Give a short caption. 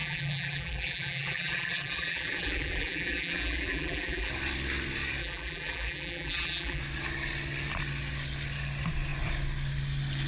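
Piston-engined propeller aircraft droning overhead, the engine note sliding slowly in pitch as they pass, over a steady low rumble.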